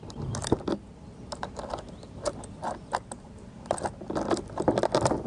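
Steel saw chain links clinking and rattling in quick irregular clusters as a loose chain is worked onto a chainsaw bar and around the drive sprocket.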